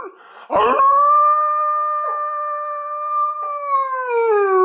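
German Shepherd puppy howling: one long howl that starts about a second in, holds a steady pitch for about three seconds, then slides down in pitch near the end.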